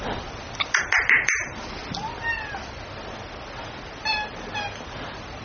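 Kitten mewing: a faint mew about halfway through, then two short, high mews about half a second apart near the end. About half a second in, a quick run of four sharp clicks is the loudest sound.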